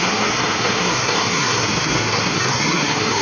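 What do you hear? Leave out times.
Steady, even rushing of river water pouring over a dam weir.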